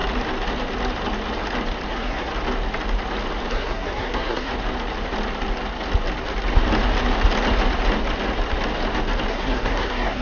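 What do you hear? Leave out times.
Steady rain falling on a window pane, with a low steady hum underneath.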